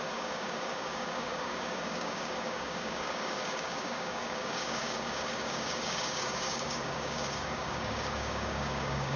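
TIG welding arc hissing steadily as bronze filler is laid onto a cast-iron engine cylinder, building up a cracked cooling fin. The hiss grows brighter and slightly louder from about halfway through.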